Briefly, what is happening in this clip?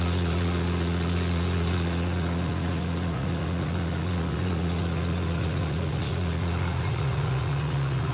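Stick (shielded metal arc) welding.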